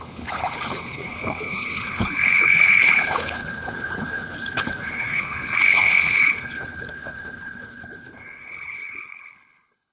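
Frogs calling: several held, trilling calls about a second long each, with scattered clicks. The sound fades and cuts off near the end.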